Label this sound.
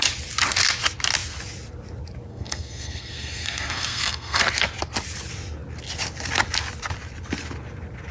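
book pages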